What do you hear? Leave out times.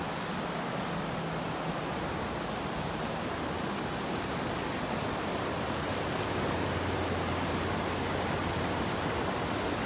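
A rushing stream: a steady, even rush of water.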